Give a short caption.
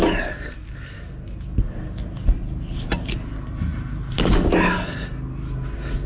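Clicks and thumps of a Caterpillar 5H4845 windshield installation tool being worked along a rubber glazing gasket, feeding the locking strip into its groove. Three louder thumps stand out.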